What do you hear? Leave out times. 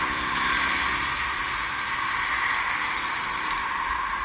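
Wind and road noise picked up by a camera on a moving bicycle: a steady rush with irregular low buffeting of the microphone.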